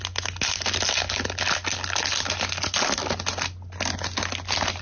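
Trading cards being handled close to the microphone: a dense run of crisp clicks and rustles for about three and a half seconds, a brief pause, then about another second of it.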